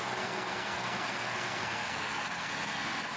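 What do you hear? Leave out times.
Heavy rain mixed with hail pouring down onto a paved road, a steady dense hiss of falling drops and pellets.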